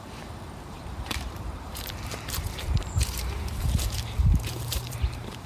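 Footsteps of a person walking, a few irregular soft thuds through the second half, with a single sharp click about a second in.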